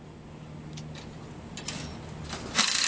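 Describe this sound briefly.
Cordless drill driving a screw through a metal brace at the solar collector mount.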